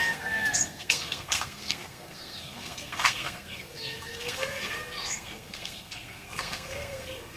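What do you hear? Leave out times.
Birds calling outdoors in short, separate calls, some higher and some lower, with scattered sharp clicks and rustles in between.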